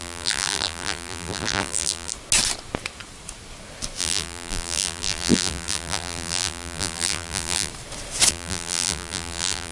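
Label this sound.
tape handling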